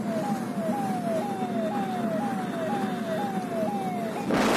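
A siren-type horn sounding a repeated falling wail, about two wails a second, over the road and engine noise of a car moving at speed. About four and a half seconds in, a short loud rush of noise cuts across it.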